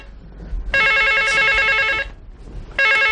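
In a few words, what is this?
telephone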